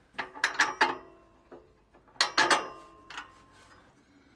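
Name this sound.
power tool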